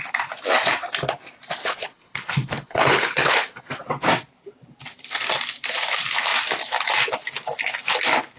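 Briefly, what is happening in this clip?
Hockey card pack wrappers being torn open and crinkled by hand, in irregular crackling bursts with small clicks of handling.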